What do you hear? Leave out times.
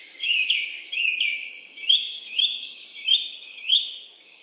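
Birds chirping, with rapid trills of repeated high notes, going on with only brief lulls.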